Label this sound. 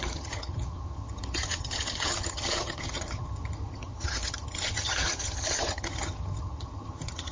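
card pack wrapper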